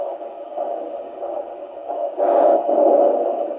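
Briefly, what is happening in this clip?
Handheld fetal Doppler's loudspeaker playing the user's own heartbeat as rhythmic whooshing pulses, around 90 a minute, slow enough to be the adult's pulse rather than a fetal heartbeat.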